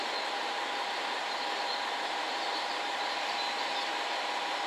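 Container freight train rolling through the station: a steady rush of wheels on rails, with a thin steady whine over it.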